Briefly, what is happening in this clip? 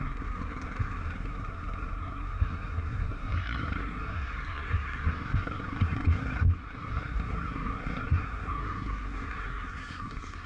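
Dirt bike engine running on a motocross track, heard from an onboard camera, its pitch rising and falling with the throttle. Frequent low thumps from wind and bumps hitting the microphone.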